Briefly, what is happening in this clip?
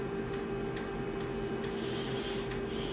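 Short, high beeps from an office photocopier's touchscreen control panel, one for each button press as zoom settings are keyed in, coming irregularly and sometimes in quick runs of two or three. Under them runs a steady low hum.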